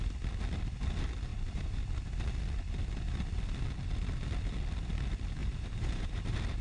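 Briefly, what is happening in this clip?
Police motorcycle riding at motorway speed: a steady rush of wind over the camera's microphone, with the engine and road noise underneath.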